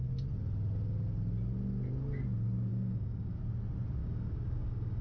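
Street-rodded 1939 Plymouth's engine heard from inside the cabin while accelerating: the engine note climbs for about three seconds, then drops and runs steady.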